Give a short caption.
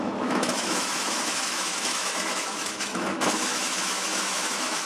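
Small electric corn sheller running, its motor humming steadily under a hard, gritty rattle that stops and starts again several times.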